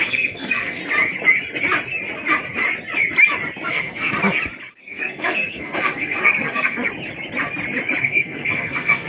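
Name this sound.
duck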